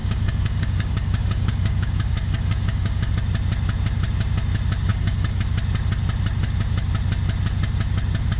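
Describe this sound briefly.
Alsthom diesel-electric locomotive's engine running stationary with a steady low hum and a rapid, even exhaust beat, while the stack pours out black smoke: the uncommon running sound whose cause the owner is asking about.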